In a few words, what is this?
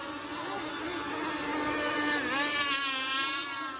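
speedboat engine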